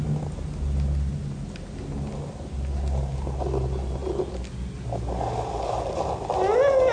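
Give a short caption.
A toddler's wordless vocalising: soft pitched sounds early on.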